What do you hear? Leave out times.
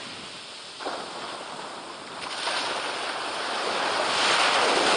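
Small waves breaking on a sandy beach and washing up the shore.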